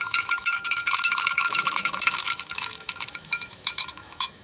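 Metal spoon stirring ice cubes in a glass jug of drink: rapid ringing clinks of spoon and ice against the glass, thinning out after a couple of seconds and stopping about four seconds in.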